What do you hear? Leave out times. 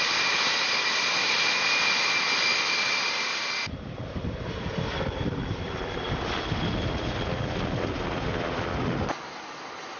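F-35 fighter's jet engine running with a steady high whine.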